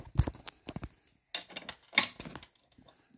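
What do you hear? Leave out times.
Ratchet wrench clicking as the bolts holding a barber chair's leg rest are tightened, in several short bursts of rapid clicks with brief pauses between them.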